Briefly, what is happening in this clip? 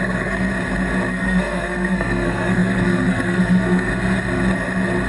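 Mid-engine race truck's engine running hard at a steady, high speed, heard from inside the cab over a constant rush of wind and road noise.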